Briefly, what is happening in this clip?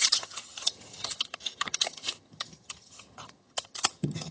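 A 2022 Topps Gypsy Queen baseball card pack wrapper being torn open by hand.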